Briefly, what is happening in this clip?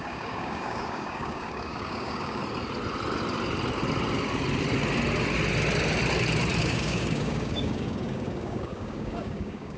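A motor vehicle drives past.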